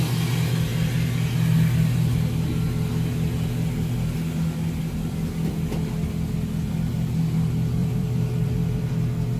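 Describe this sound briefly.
An engine running steadily.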